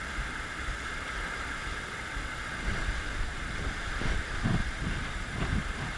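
Steady rush of water pouring through a concrete dam outflow, with low muffled knocks and rumbles between about two and a half and six seconds in.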